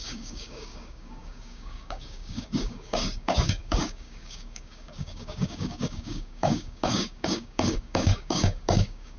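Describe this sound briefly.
Graphite pencil scratching on sketchbook paper while shading hair: many quick short strokes.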